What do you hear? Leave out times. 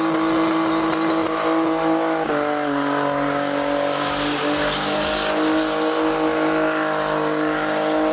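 BMW E30 engine held at high, steady revs as the car spins donuts, rear tyres spinning and squealing in smoke.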